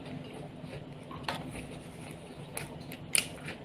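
Close-up mouth sounds of a person chewing roast pork, with a handful of short, sharp clicks in the second half, the loudest about three and a half seconds in, over a steady low hum.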